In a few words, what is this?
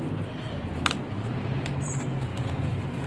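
vehicle engine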